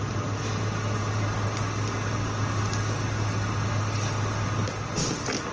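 Steady low room hum under faint crinkling and scraping as the paper backing liner is peeled off an adhesive graphic overlay sheet and the sheet is pressed down with a squeegee. Two louder brief handling knocks come about four and a half seconds in.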